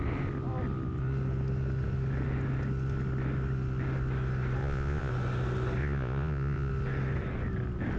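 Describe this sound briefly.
Small dirt bike engine running as the bike is ridden.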